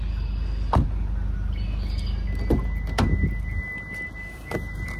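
Car doors of a Kia K5 sedan being worked: a sharp thunk about a second in, like a door shutting, then latch clicks as the driver's door is opened. A thin steady high tone comes in about halfway, and a steady low rumble drops away near the end.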